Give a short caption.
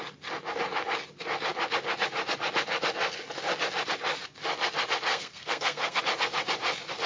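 Hands squeezing and kneading a soaked bar of soap and a sponge in thick lather.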